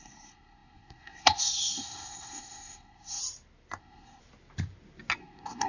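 Smokeless rifle powder pouring into a scale pan: a click, then a hissing trickle lasting about a second and a half, and a shorter second pour a moment later. A few light clicks of tools and brass on the bench follow.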